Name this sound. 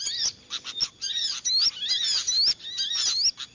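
songbirds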